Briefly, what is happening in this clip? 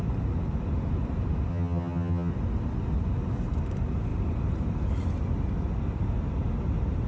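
Steady, low-heavy cabin noise of an Airbus A321-200 airliner in cruise: engine and airflow noise heard from inside the passenger cabin.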